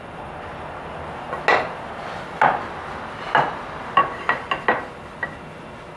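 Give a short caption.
Wooden frame strips set down and knocked against a wooden worktable as they are laid out into a rectangle.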